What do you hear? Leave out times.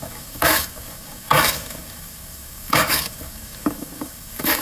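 Irregular knocks and clinks of kitchen utensils and dishes while potatoes are being prepared.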